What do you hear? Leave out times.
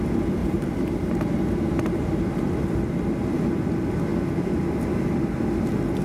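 Steady cabin hum inside a Boeing 737-800, from its CFM56 engines and air conditioning, with a strong low drone and faint steady higher tones.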